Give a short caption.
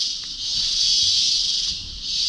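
Chorus of cicadas.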